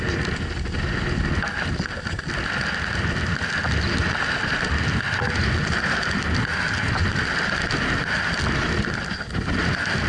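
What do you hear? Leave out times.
Snowboard sliding and carving down packed snow: a steady scraping hiss of the board on the snow mixed with wind across the microphone, easing off briefly a few times.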